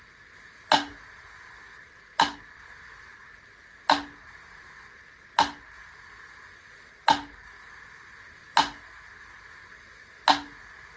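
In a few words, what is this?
metronome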